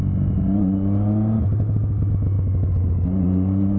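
Motorcycle engine pulling through traffic: its pitch climbs slowly, drops away about one and a half seconds in, and climbs again from a little after three seconds.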